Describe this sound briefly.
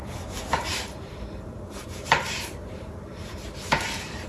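Kitchen knife slicing tomatoes on a cutting board.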